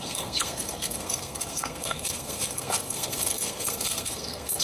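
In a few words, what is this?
dog paws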